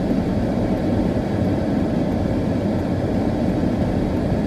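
Car engine and road noise heard from inside the cabin. It is a steady, even noise that stays constant throughout, as the car moves slowly out of a junction.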